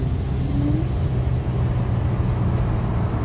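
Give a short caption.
Steady cabin noise inside a 2021 Kia Sportage with the engine running.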